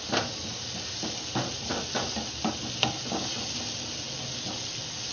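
Onion, chilli and tomato masala sizzling in oil in a non-stick kadhai while a wooden spatula stirs it, with scattered scrapes and taps of the spatula against the pan.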